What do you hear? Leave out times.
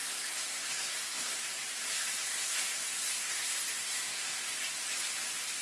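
Meat sizzling on a Korean barbecue grill: a steady frying hiss with occasional faint ticks.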